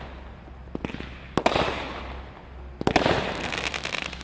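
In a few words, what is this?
firework cake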